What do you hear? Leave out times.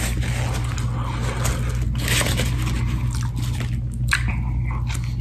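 A man chewing food with his mouth close to the microphone: faint mouth sounds and small crunches.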